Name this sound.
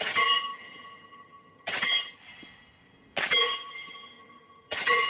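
rifle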